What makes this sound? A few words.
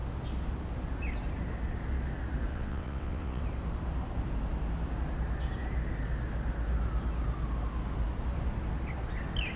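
traffic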